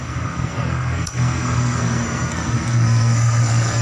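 A steady low engine hum, getting a little louder after about three seconds, with one sharp click just past a second in.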